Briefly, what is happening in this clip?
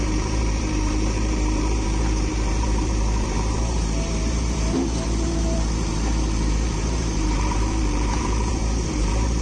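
JCB backhoe loader's diesel engine running steadily while the backhoe digs and loads soil.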